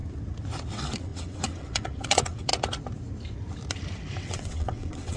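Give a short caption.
Half-inch ratchet with a 3/8 reducer clicking in short, irregular strokes as a spark plug is tightened through a swivel socket, over a low rumble.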